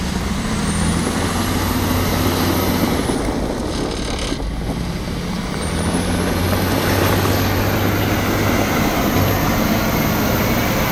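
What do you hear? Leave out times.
Caterpillar 972M wheel loader's six-cylinder diesel engine running as the loader drives and turns, its note rising and easing several times.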